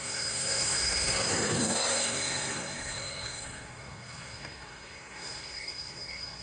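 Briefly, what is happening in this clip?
Electric ducted fans of a Freewing 80mm A-10 radio-control jet whining through a low pass.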